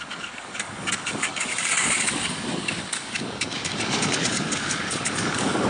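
Cross-country skis sliding and scraping over snow, with a run of sharp clicks and crunches that grows louder about half a second in.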